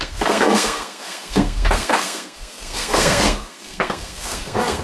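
A string of knocks and cracks with clothing rustling, several in close succession, as a man's back is twisted and cracked in a standing back twist.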